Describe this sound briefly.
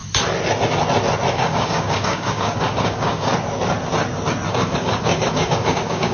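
Handheld butane blowtorch.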